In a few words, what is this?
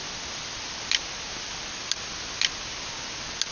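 clicks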